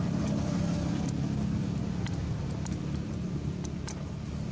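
A motor vehicle engine running steadily: a low, even hum that fades slightly, with a few sharp clicks scattered through it.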